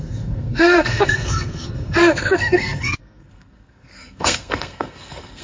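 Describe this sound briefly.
A sleeping dog with its muzzle in a plastic container makes short squeaky breathing sounds in three bouts, each note sliding up and down in pitch.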